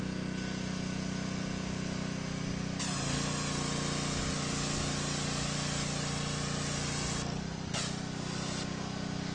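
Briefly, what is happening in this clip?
Gas-engine pressure washer running steadily, with the hiss of the spray coming and going as the wand's trigger is pulled and released; the engine note dips briefly several times as the load changes.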